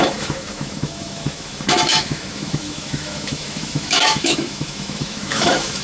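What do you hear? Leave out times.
A spoon stirring and scraping sliced onions and tomatoes in a metal kadai over a soft sizzle as they sauté, with irregular knocks of the spoon against the pan.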